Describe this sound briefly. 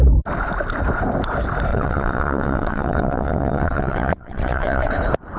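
Ocean water rushing and churning over a GoPro action camera's waterproof housing.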